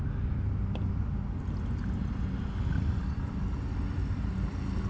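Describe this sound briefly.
A 2004 Chevrolet S10 Blazer's 4.3-litre V6 idling steadily.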